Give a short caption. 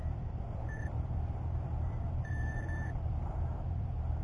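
Handheld metal-detecting pinpointer beeping as it is probed in a dug hole, sounding on a metal target in the soil.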